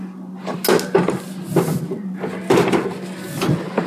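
Irregular clicks and knocks of a hanging chew toy's clip and a hand working against the wire bars and plastic lid of a Critter Trail hamster cage, about seven in all, over a steady low hum.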